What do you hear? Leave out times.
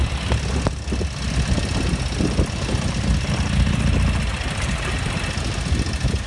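Sidecar motorcycle engine running at low revs while riding along a wet city street: a steady low throb under the hiss of tyres on the wet road.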